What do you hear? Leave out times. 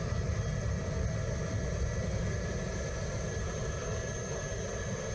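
Jet airliner engines running steadily: a dense, unchanging rumble with a low hum and a thin, high whine held on one pitch above it.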